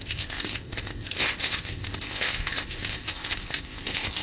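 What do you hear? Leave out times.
Foil Pokémon booster pack wrapper crinkling and being torn open.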